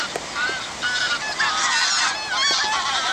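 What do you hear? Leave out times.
A large flock of greylag geese calling in flight: a dense, continuous clamour of many overlapping honks.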